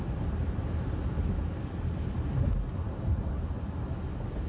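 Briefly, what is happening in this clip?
Steady low rumble of a car cruising on a freeway, tyre and engine noise heard from inside the cabin.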